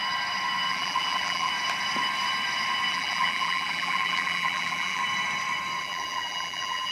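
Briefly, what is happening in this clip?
Sound decoder of a TRIX model of the ČD class 380 (Škoda 109E) electric locomotive playing its traction whine as the model runs: several tones rise in pitch as it pulls away, hold steady.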